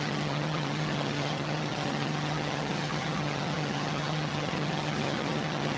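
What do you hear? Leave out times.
Boat engine running at a steady speed with a constant low hum, over the even rush of water churning in the wake.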